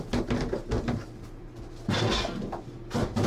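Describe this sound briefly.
Hands opening a trading-card hobby box: the cardboard lid slides off and the packaging and cards are handled, giving a string of rubbing, scraping and rustling sounds.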